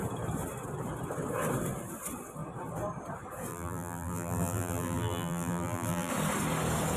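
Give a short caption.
Street traffic.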